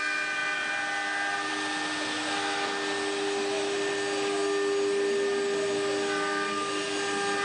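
Multi-spindle 4-axis CNC wood router, eight spindles carving wooden workpieces at once: a steady whine of several spindle tones over the hiss of the cutting.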